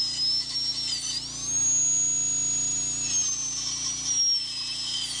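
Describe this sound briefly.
A straight-shaft high-speed dental drill (about 400,000 RPM) with a #8 carbide round bur engraving stainless steel. It gives a high, steady whine that sags in pitch again and again as the bur bites into the metal, and climbs back when the load eases.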